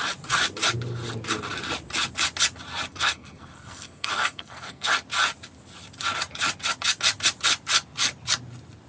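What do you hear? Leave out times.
Palette knife scraping texture paste of clear gesso and baking powder across a stencil onto a paper page, in many quick repeated strokes.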